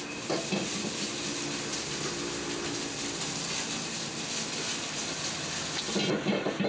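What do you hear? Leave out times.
Garlic fried rice frying in a wok with a steady sizzling hiss.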